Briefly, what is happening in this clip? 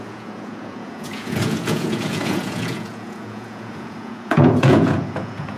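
Tap water running onto boiled octopus tentacle slices in a plastic colander, splashing as hands rub and turn the pieces.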